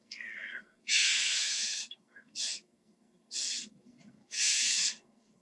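Breath blown in a series of hissing puffs across wet paint to push it around the surface. The longest and loudest puff comes about half a second in, and a few sharp clicks follow near the end.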